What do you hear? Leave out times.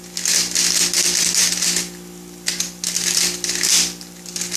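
Guoguan Yuexiao 3x3 speedcube turned rapidly through a timed solve: bursts of fast plastic clacking and clicking with short pauses between them.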